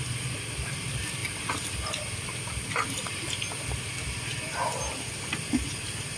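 Scattered light clicks and taps of tableware during a meal, over a steady background hiss and low hum.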